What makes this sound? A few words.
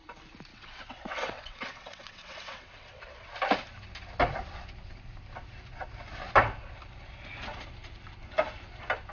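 roof tiles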